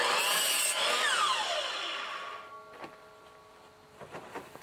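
Electric compound miter saw cutting a 45-degree chamfer through the end of a rough-sawn trim board, loud and sudden as the blade goes through. The motor then winds down with a falling whine over about two seconds. A few light knocks follow as the board is moved.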